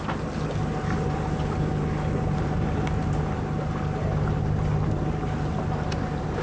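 Sailing yacht motoring under its engine: a steady low engine drone with a faint steady whine above it, mixed with wind on the microphone and a few small knocks.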